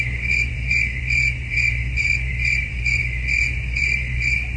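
A cricket chirping steadily, about two and a half high chirps a second, over a steady low hum.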